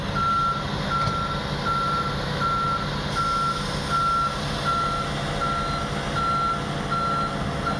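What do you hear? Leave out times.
Reversing alarm beeping steadily in a fast, even series of high beeps, over the steady low running of a heavy diesel engine, from a heavy-duty tow truck maneuvering with a city bus on its underlift.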